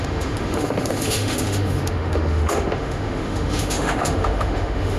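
Handling noise as shop goods are picked up and moved: light clicks and rustles, with one sharper knock about two and a half seconds in and a few small clicks about a second later, over a low steady hum.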